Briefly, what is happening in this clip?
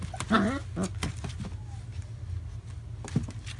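Five-week-old German Shepherd puppies playing and scuffling, with small clicks and rustles throughout.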